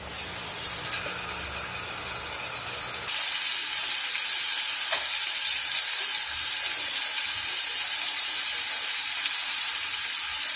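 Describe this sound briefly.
Beef shank steaks sizzling in a hot cast-iron skillet.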